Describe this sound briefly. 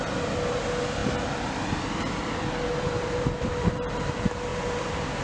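Hellenic Railways (TRAINOSE) class 220 diesel-electric locomotive running light as it moves off. Its engine runs with a steady high whine over a dense drone, growing slightly fainter as it draws away.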